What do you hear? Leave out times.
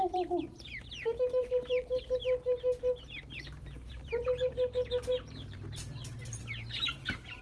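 A flock of young chickens feeding, with many short high peeps and clucks throughout.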